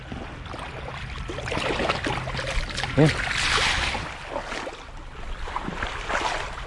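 Water splashing and sloshing, swelling about halfway through and again near the end, over a low steady hum.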